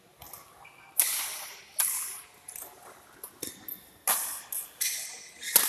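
Badminton rally in a large hall: rackets striking the shuttlecock five times with sharp cracks that ring briefly in the room, the hits coming in two quick runs, with smaller clicks in between.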